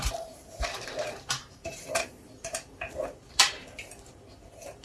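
Soaked wood chips tipped from a metal bowl onto a tray: faint, irregular light clicks and taps as the chips drop and the bowl knocks, the sharpest about three and a half seconds in.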